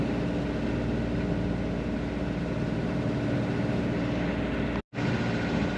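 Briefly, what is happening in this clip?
A boat's engine running steadily under way, a constant drone with the rush of water and wind over the hull.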